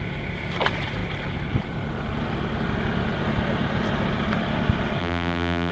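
Steady hum of a boat's motor running, with a few faint clicks and knocks.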